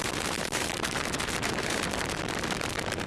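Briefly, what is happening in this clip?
Loud, steady wind rush over the microphone of a camera on a moving motorcycle, mixed with the drone of the motorcycle's engine.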